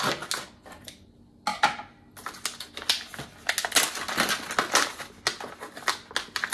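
A crinkly tool kit pouch from a diamond painting kit being handled and opened by hand: a dense run of irregular crackles, with a brief pause about half a second in.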